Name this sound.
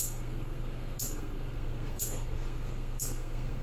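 relay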